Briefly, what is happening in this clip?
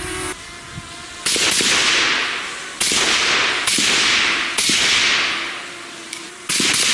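An AKMS rifle firing surplus 7.62×39 mm rounds through a steel Gomander muzzle moderator. About ten single shots come at irregular intervals.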